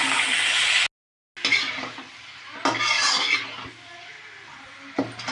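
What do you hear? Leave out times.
Metal spatula stirring and scraping chicken pieces and onions frying in a metal kadai.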